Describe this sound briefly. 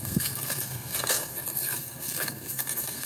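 Lumps of dried, grainy red dirt crushed by hand, crunching and crumbling in irregular crisp crackles and snaps.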